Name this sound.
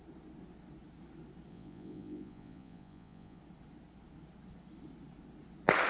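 steel target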